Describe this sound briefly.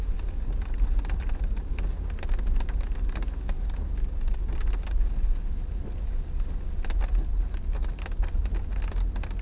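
Car driving slowly over a rough, wet dirt track, heard from inside the cabin: a deep rumble with a constant patter of small clicks and rattles.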